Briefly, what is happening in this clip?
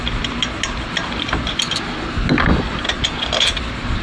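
Ratchet wrench clicking in short, uneven strokes as a belt tensioner mounting bolt is backed out.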